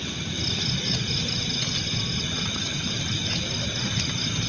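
Night-time insect chorus, mainly crickets: a steady high-pitched shrill with a pulsing chirp layered over it, holding an even level throughout.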